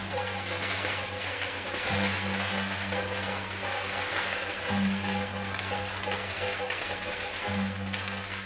Ln., Tonghua St., Da’an Dist. - Traditional temple festivals
in a small alley, temple festivals, The sound of firecrackers and fireworks
Sony Hi-MD MZ-RH1 + Sony ECM-MS907
Taipei City, Taiwan, 13 February 2012